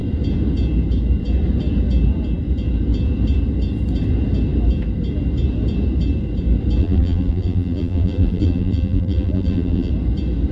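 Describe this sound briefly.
Freight train of CBH grain hopper wagons rolling past over a level crossing: a steady, continuous low rumble of wagon wheels on the rails.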